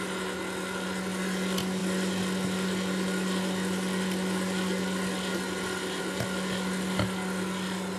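Electric stand mixer running steadily, whipping egg whites. A wire whisk stirring chocolate cream in a glass bowl gives a few light clicks over it.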